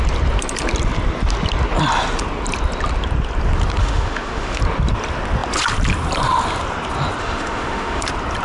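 Wind rumbling on the microphone over sloshing shallow water at the shoreline, with a couple of brief sharp noises.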